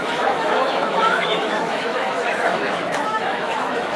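Lunchroom crowd background: many voices talking at once in a steady, even din, with no one voice standing out.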